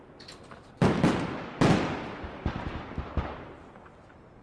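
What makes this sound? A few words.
fireworks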